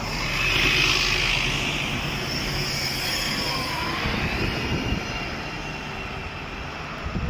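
Irisbus city buses, a Citelis and then an articulated Agora L, driving past close by. Their engine and tyre noise swells about half a second in and slowly fades, with a few low knocks near the end.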